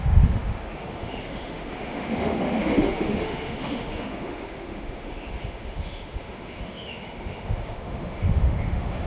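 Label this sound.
wind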